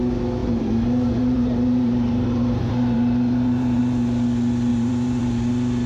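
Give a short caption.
Volvo S40 TWR supertouring race car's five-cylinder engine running steadily, its pitch held nearly constant with small shifts in level.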